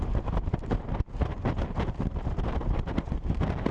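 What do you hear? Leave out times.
Strong wind buffeting the microphone: a loud, continuous low rumble that keeps flickering up and down in strength.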